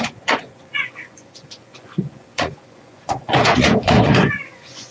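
Kittens jumping, landing and scrabbling on carpeted cat-tree furniture: a run of soft knocks and scuffles, loudest in a cluster near the end, with a short high squeak about a second in.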